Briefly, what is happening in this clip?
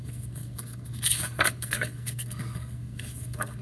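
Hardcover picture book being opened and its pages handled: a few short paper rustles and light clicks over a steady low hum.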